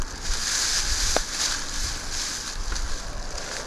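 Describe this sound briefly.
Wind rushing over the microphone: a steady low rumble.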